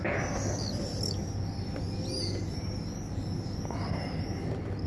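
Swifts screaming as they fly over: faint, shrill, high-pitched calls repeating on and off, with a slightly louder call about a quarter of a second in.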